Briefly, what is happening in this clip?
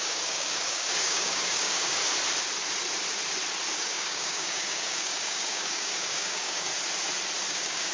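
Waterfall running full with snowmelt: a steady rush of falling water.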